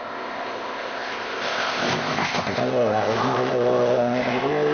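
Rally car engine passing through a junction on a special stage. Its note drops about two seconds in and then holds steady as the car pulls away.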